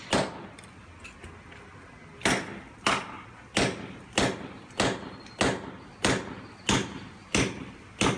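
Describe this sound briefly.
Hammer striking a steel chisel against a stone wall, chiseling a stone block loose.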